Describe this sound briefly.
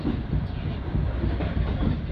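JNR Class D51 steam locomotive D51 200, a 2-8-2, hauling its train, heard from the open deck just behind its tender: a steady mix of running noise, wheels clattering over the rails, and wind.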